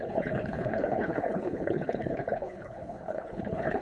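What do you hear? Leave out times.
Scuba diver breathing through a regulator underwater: a thin hiss on each inhale.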